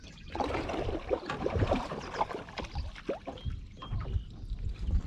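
Water splashing at the side of a boat as a hooked bass thrashes at the surface while being landed by hand, busiest in the first half.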